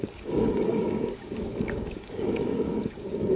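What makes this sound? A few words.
underwater water noise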